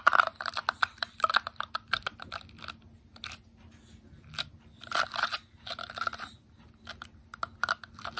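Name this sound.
hairbrush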